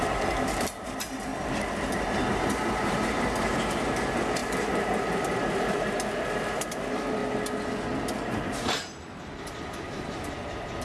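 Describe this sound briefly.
SD-M diesel locomotive IBCX 814 running past at close range.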